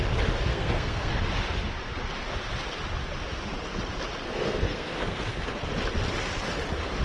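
Wind buffeting the microphone in uneven gusts over a steady rush of water.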